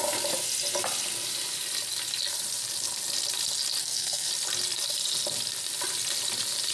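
Sliced linguiça sausage and diced bacon sizzling in hot oil in a pot, a steady hiss as the meat starts to sear, with one light knock about half a second in.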